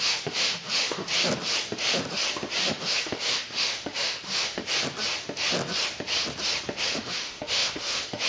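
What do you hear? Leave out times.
A manual pump, worked in vacuum mode, drawing the last air out of an inflatable mattress base.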